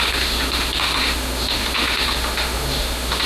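Typing on a computer keyboard: an irregular run of key presses as a line of text is typed.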